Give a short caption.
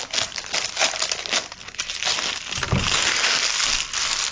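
Plastic packaging crinkling and rustling as padded poly mailers are opened and the plastic wrap is pulled off an item, in irregular handling noise with sharp crackles. A few heavier thunks come from things being set down on the table.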